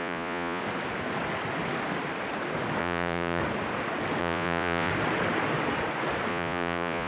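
Fast floodwater of a swollen river rushing and churning in a steady, even rush of water that grows slightly louder partway through.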